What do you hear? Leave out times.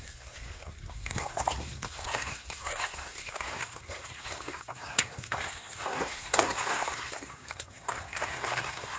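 Shallow muddy floodwater splashing and sloshing as hands dig and grope through it, with many irregular small splashes.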